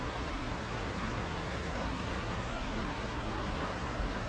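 Steady outdoor rushing noise, an even hiss with a low fluttering rumble underneath, unchanging throughout.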